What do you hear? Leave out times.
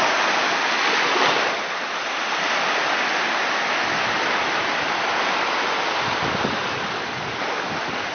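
Small waves breaking and washing up a sandy beach.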